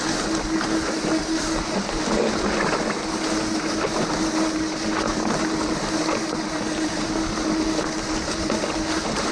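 Mountain bike being ridden on a trail: a steady hum with small rattles from the bike, and two sharper knocks, one about two seconds in and one near the end.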